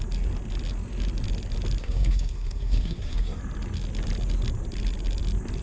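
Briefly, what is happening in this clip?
Mountain bike being ridden along a dirt trail: a steady low rumble of wind on the microphone and tyres on the dirt, with frequent clicks and rattles from the bike.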